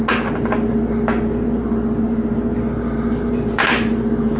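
Light clicks and taps of small model-kit parts being handled, then a brief louder clatter just before four seconds in as rubber model-car tires are set down on a wooden tabletop. A steady faint hum sits underneath.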